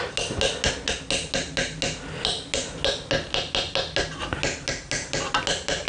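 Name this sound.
tool tapping wood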